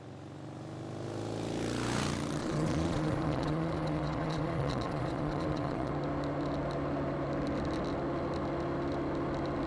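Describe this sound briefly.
BMW K1200S inline-four motorcycle engine running at steady cruising revs, its pitch barely changing, over wind and road noise.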